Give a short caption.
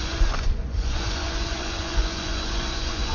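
A freshly reassembled Torpedo Duomatic two-speed rear hub, turned by hand, its internals whirring and clicking against a steady low hum.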